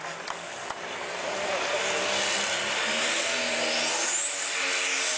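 Light Pro Stock pulling tractor's turbocharged diesel engine revving hard at the start of a pull. The engine pitch climbs, and a high turbo whistle rises over a second or so and then holds. A few sharp clicks sound in the first second.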